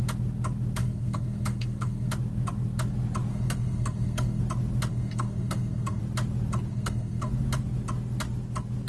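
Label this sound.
turn signal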